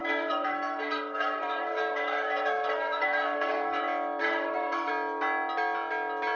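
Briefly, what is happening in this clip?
Four church bells, tuned to B, A-flat, E and D, ringing a Maltese solemn peal (mota solenni). Rapid, overlapping strikes keep the bells sounding continuously, their tones hanging and blending.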